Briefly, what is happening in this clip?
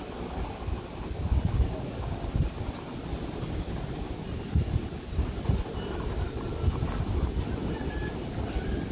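Green neon Faber-Castell Ecolápis colored pencil shading on paper: an uneven, continuous scratching as the lead is rubbed back and forth, with a few soft bumps.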